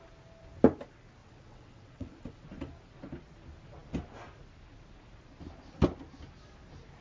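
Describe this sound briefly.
Scattered clicks and knocks of hand tools and parts being handled while working on a coin box.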